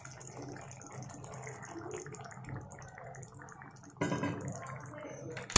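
Hot water being poured from a cup into a kadhai of simmering brown chana gravy, liquid splashing and trickling into the pan. It grows louder about four seconds in, a single sharp clink, the loudest sound, comes near six seconds, and then it falls quiet.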